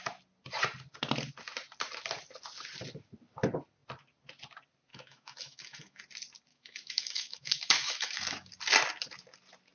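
Plastic wrapping of a trading-card box and pack being torn open and crinkled by hand, in irregular bursts that are loudest about a third of the way in and again near the end.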